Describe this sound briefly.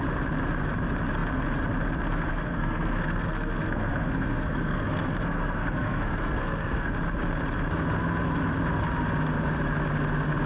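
Steady motor-vehicle noise: engine and running noise throughout.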